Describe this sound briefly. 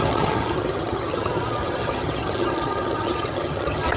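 Ballpark crowd murmur.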